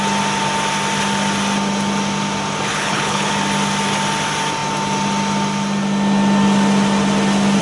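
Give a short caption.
Biesse Stream B1 edge-banding machine running.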